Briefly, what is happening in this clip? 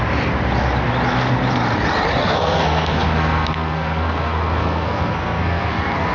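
1:8 scale electric RC short course truck with a Neu 1515/2Y brushless motor driving over grass, its motor and drivetrain running at changing speed with low tones that come and go.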